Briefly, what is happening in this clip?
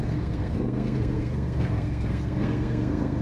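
Yamaha sport quad fitted with a swapped-in MT-07 parallel-twin motorcycle engine, running steadily under throttle on a dirt trail, the revs rising and falling a little.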